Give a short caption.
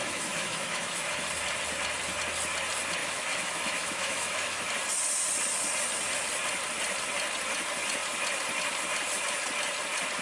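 5-inch gauge live steam BR Standard Class 4 tank locomotive running on a rolling road: a fast, even clatter of the wheels on the rollers and the valve gear, with steam hiss.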